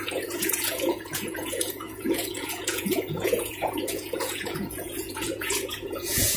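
Dry ice bubbling and fizzing in water, an irregular, continuous gurgle as it sublimates into thick fog.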